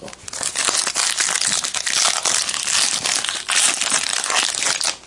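Foil wrapper of a Panini Prestige basketball card pack crinkling with dense, rapid crackles as it is pulled and torn open by hand. The crinkling stops just before the end.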